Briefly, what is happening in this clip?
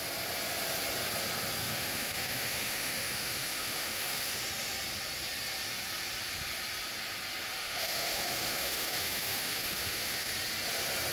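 BR Standard Class 7 steam locomotive No. 70000 Britannia venting steam in a loud, steady hiss.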